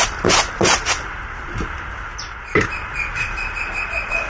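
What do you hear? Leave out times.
Coarse white grain being tossed and shaken on a woven bamboo winnowing tray.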